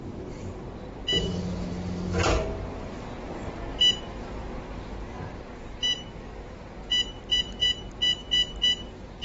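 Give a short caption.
Touchscreen control panel of a Woojamark thermal transfer overprinter giving short, high key-press beeps as it is tapped, singly and in quick runs.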